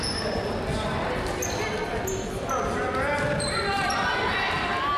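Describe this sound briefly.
Basketball game in a gym: the ball bouncing on the hardwood floor and sneakers squeaking as players run, over steady indistinct chatter of spectators' voices echoing in the hall.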